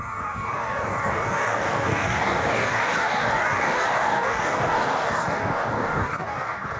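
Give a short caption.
RENFE series 470 electric multiple unit passing close by.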